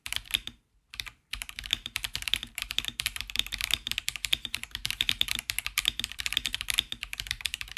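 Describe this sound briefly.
Typing at normal speed on a mechanical keyboard with Akko V3 Cream Pro Blue tactile switches in a gasket-mounted polycarbonate plate, giving a soft, thocky key sound.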